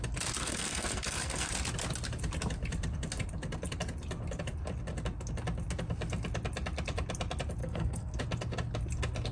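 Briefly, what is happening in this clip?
Engine oil dripping and trickling from around the oil filter of a Subaru EJ20 turbo engine during an oil change: a patter of many small drips.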